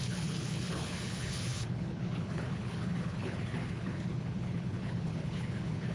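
Kitchen tap running steadily, water splashing over strawberries in a colander in the sink as they are rinsed.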